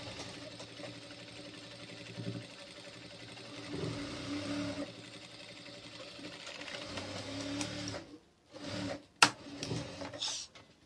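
Sewing machine running as it stitches piping onto blouse fabric, with a steady hum that stops about eight and a half seconds in. A few short sharp clicks follow near the end.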